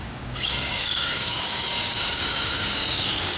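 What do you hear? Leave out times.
Radio-controlled drift car's motor whining high as it is driven, the pitch wavering up and down with the throttle.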